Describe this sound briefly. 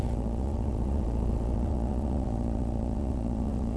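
Tecnam P2010's single piston engine and propeller running steadily at low taxi power, heard from inside the cockpit as an even low drone.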